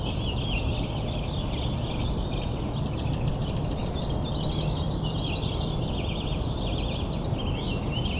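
Many small birds chirping and chattering continuously in overlapping high calls, over a steady low outdoor rumble, with one brief louder low bump about two seconds in.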